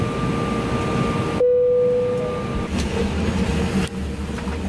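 Steady, loud vehicle noise: a rumble and hiss under a steady whine. A stronger tone comes in about one and a half seconds in, and a deeper rumble takes over after about three seconds.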